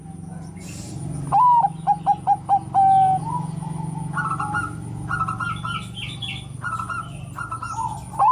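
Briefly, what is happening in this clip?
Zebra dove (perkutut) cooing.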